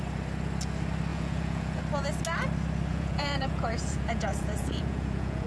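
A car engine idling steadily, a low even hum, with faint voices over it.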